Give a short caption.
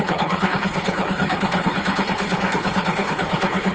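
Mush cutter grain machine running steadily: a continuous motor-driven drone with a strong low hum, unchanging throughout as it processes grain.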